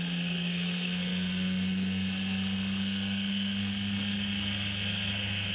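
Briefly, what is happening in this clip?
Motorcycle engine running steadily under way.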